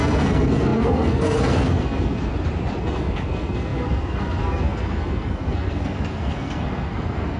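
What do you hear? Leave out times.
Alstom R160A subway train running past on the tracks, with wheels clacking over the rail joints and a steady tone.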